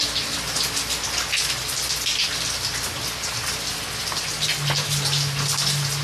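Steady rain falling, with many separate close drops heard within the hiss. Beneath it a low, held drone runs steadily and grows louder about five seconds in.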